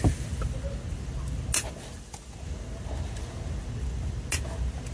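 Bonsai scissors snipping through conifer shoots: two sharp clicks, the first the louder, about three seconds apart.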